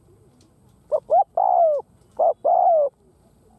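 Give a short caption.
Spotted dove cooing.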